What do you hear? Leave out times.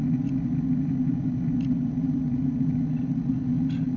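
Airbus A330-200 cabin noise in flight: the steady low drone of the jet engines and airflow heard from a window seat over the wing.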